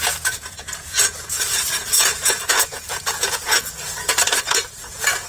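Metal crossbars and panels of a portable camping table clinking and rattling as they are handled and fitted together: a run of short, irregular clicks and knocks, with one sharper knock about four and a half seconds in.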